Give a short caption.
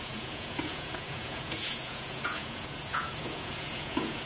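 Vegetables sizzling steadily in a metal wok over a gas flame while a wooden spatula stirs them, scraping and knocking against the wok now and then.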